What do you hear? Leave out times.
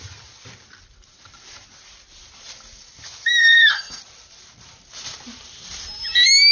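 A cloth wiping and rubbing over a door's glass and metal panels, with three short, sharp, high squeaks.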